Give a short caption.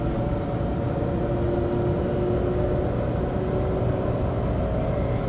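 Taiwan High Speed Rail 700T train accelerating away from a station, heard from inside the car.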